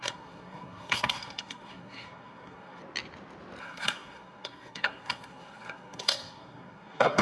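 Scattered light clicks and small scrapes, irregular and a second or so apart, as the crush washer stuck to the bottom of the engine at the drain hole is worked off by hand.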